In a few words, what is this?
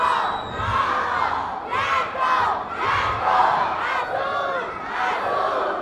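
cheerleaders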